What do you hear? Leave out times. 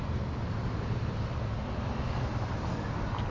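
Busy city street traffic led by a heavy vehicle's steady low engine hum.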